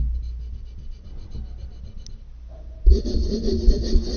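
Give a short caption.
Handling noise picked up by a Polsen RM-650 large-diaphragm condenser microphone as fingers tap and rub its shock mount.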